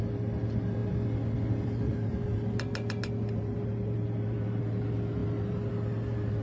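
A steady low machine hum, with four quick metallic clicks about two and a half seconds in from a steel ladle tapping on the rim of the cooking pot.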